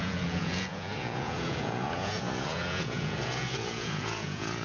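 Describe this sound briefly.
Motocross dirt bike engines racing on a dirt track, revving up and dropping off again and again as the riders work the throttle. Several engine notes overlap, rising and falling in pitch.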